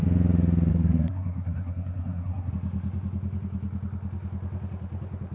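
Kawasaki motorcycle engine running under throttle, then about a second in the throttle shuts and the engine drops to a quieter, steady pulsing idle.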